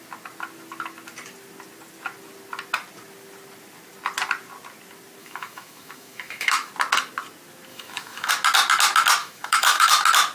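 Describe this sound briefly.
Small plastic pieces of a ring-escape magic prop clicking and rattling as they are handled on a wooden tabletop. The clicks come irregularly.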